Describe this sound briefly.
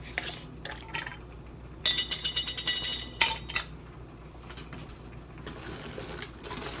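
Seasoning bottles and a small glass spice jar being handled on a kitchen counter. There are scattered clicks and clinks.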